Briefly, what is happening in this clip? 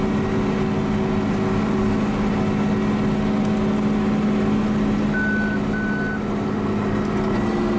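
International 5288 tractor's six-cylinder turbo-diesel engine running steadily under load, heard inside the cab, as it pulls a Vermeer 605M round baler through cornstalks.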